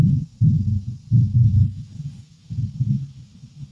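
A run of low, muffled bumps, about half a dozen in irregular succession, the first the loudest, over a faint hiss.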